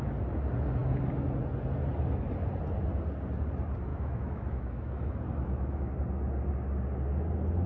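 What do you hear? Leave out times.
Steady low rumble of distant engine noise, swelling and easing in loudness.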